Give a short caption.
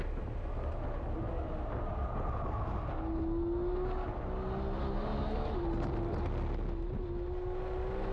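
Porsche 911 GT3's 4.0-litre naturally aspirated flat-six at full throttle, heard from inside the cabin. Its pitch climbs hard and drops back sharply at each upshift, several times, over steady road and wind noise.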